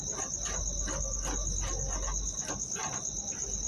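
A cricket trilling steadily, a rapidly pulsing high note, with short scratchy strokes of a marker writing on a whiteboard.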